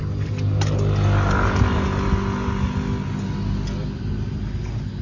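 A motor vehicle engine running steadily. It grows louder from about one to three seconds in, then slowly fades, like a vehicle passing. A couple of short sharp knocks sound over it.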